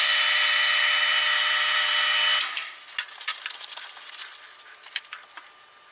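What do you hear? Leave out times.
Metal lathe running with the tool bit cutting a taper into a metal bar.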